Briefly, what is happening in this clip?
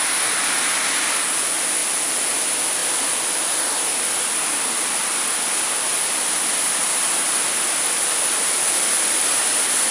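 Waterfall pouring down a sandstone cliff into a pool in a rocky gorge: a steady rush of falling water.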